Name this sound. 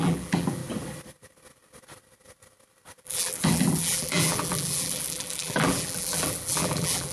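frying pan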